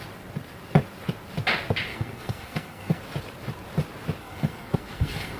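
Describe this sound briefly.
Hands kneading a ball of yeast dough on a floured tabletop.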